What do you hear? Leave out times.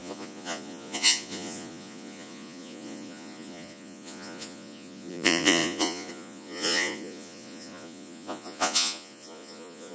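Ladle scraping and knocking against a large metal pot as freshly cooked dum biryani is turned over and fluffed, in irregular clinks and scrapes with short pauses between.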